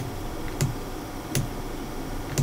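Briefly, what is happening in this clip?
Scattered single clicks of a computer mouse and keyboard, about seven at irregular intervals, faint over a steady low room hiss.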